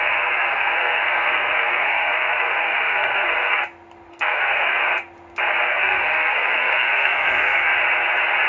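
Icom HF transceiver's speaker giving off steady static hiss on the 40 m band in lower sideband, with a faint steady low tone beneath it. The hiss cuts out twice in the middle, for about half a second each time, as the microphone is keyed, and cuts off again just before the end.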